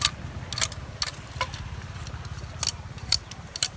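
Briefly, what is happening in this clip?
A machete blade cutting and knocking against a thin wooden stick and log, making sharp wooden clicks.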